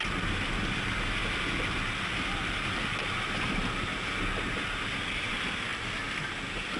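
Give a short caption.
Steady outdoor background noise picked up by a handheld camera's microphone.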